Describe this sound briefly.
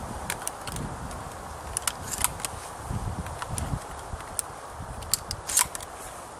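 Scattered clicks and knocks of a Winchester SXP pump-action shotgun being handled as 12-gauge cartridges are pushed into its magazine, with rustling in dry leaf litter.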